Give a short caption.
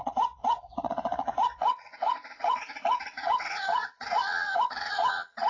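White-breasted waterhen calls played as a bird lure.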